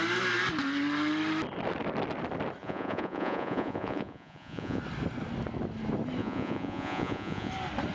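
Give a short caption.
Porsche 911 rally car's flat-six engine accelerating hard.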